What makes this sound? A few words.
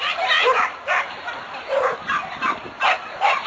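dog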